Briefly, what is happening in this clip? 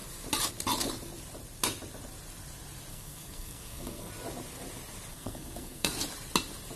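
Spice paste with sliced red chilies, tomato and dried shrimp sizzling in oil in a metal wok, stirred with a metal spatula that clicks and scrapes against the pan at irregular moments.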